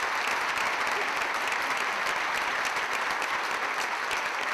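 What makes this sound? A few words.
applause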